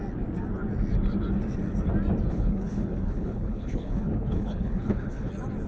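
A loud, steady rumbling noise with indistinct voices mixed into it.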